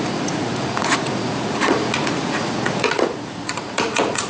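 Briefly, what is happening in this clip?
A screwdriver and hands working at a plastic camera license-plate frame against the metal plate.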